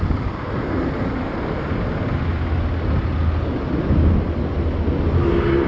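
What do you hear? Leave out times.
City street traffic: cars running and passing.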